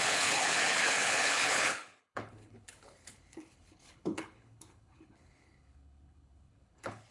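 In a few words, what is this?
power tools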